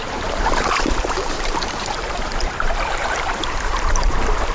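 Shallow creek water running over gravel, with a few faint knocks and splashes as a small trout is brought into a landing net.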